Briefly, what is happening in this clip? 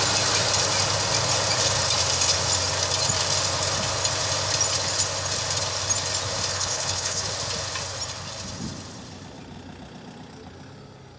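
A John Deere 7530 tractor's six-cylinder diesel engine working under load as it pulls a Kuhn Speedliner 4000 seed drill.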